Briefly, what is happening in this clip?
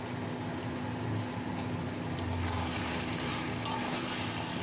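Metal spatula stirring mutton and ground spices in a metal kadai.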